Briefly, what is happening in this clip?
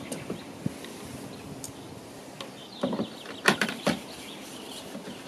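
Rubber boots stepping on wooden deck boards and a bucket being set down.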